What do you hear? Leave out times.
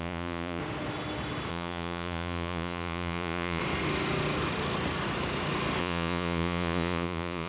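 Heavy diesel trucks running at idle, a steady low engine hum.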